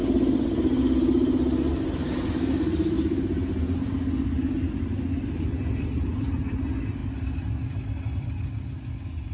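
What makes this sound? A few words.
electric railcar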